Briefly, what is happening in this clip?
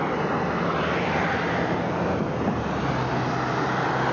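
Street traffic noise: motor vehicles running and passing, a steady road hiss with low engine hum that rises and fades as vehicles go by.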